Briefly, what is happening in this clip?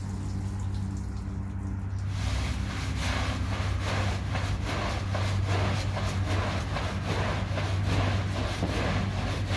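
Water spraying from a hose nozzle onto a wet, soapy rug in a steady hiss, with a steady low hum underneath.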